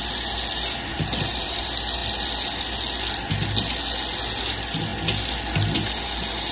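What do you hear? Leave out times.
Kitchen faucet running a steady stream of water into a stainless steel sink.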